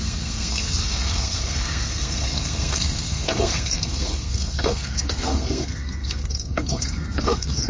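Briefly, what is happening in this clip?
Wooden spatula stirring and scraping goat liver pieces in a pan with water just added for simmering.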